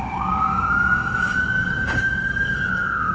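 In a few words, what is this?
siren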